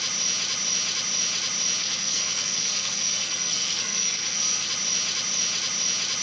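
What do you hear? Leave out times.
A steady droning hum with a high, steady whine over it and a regular, even pulse, unchanging throughout.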